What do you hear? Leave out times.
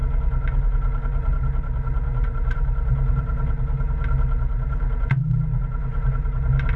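Small fishing boat's engine running steadily at low revs while a gill net is hauled in, with scattered light knocks from the gear.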